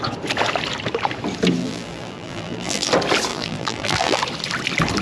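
Irregular knocks and clatter on a small aluminum boat, thickest in the second half, as a landing net is taken up to land a hooked crappie.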